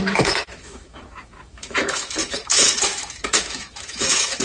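Light plastic clicks and clatters of Connect Four discs being handled on the tray and dropped into the plastic game grid, starting about two seconds in and coming irregularly.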